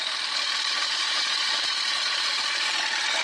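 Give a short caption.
Model jaw crusher and its conveyor belt's small electric motor running steadily, a mechanical whirr with the rasping grind of rock being crushed.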